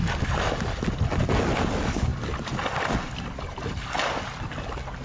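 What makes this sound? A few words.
water splashing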